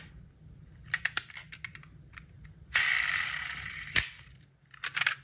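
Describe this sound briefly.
Diecast metal toy cars handled in the hands: frequent small clicks and taps of metal and plastic as doors are opened and closed and the cars are turned over.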